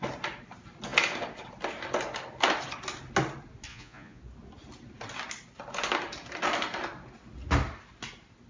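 Things being handled and unpacked from a cardboard kit box on a countertop: irregular rustling, scraping and clunks, with a heavier thump about seven and a half seconds in.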